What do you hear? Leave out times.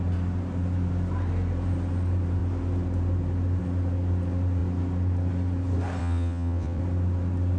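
Steady low mechanical hum, a deep drone with a couple of fainter steady tones above it.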